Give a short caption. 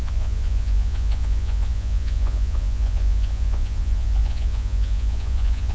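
Typing on a computer keyboard: quick, irregular keystroke clicks as a sentence is typed, over a steady low hum.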